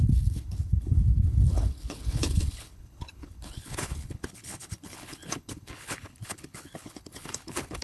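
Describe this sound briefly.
Scattered rustles, light knocks and clicks of camping gear being handled while a mattress is put into a dome tent.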